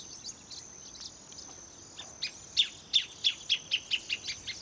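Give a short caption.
Greater thornbird (Phacellodomus ruber) singing.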